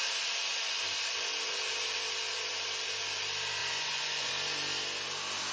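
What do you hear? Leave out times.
Bosch jigsaw cutting across a wooden cladding board.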